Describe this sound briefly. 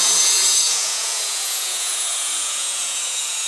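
Handheld electric tile saw with a diamond blade grinding through floor tile in three cuts, a loud high screech while the blade is in the tile. Between cuts the motor's whine falls as it runs down, and a few knocks sound in a quieter stretch before the last cut.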